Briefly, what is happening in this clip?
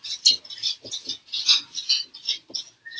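Pen writing on paper.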